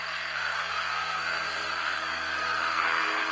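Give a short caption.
Align T-Rex 550 electric RC helicopter flying in, its motor and rotor making a steady whine that grows louder as it nears.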